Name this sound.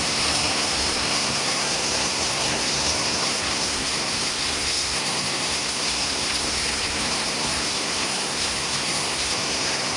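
rain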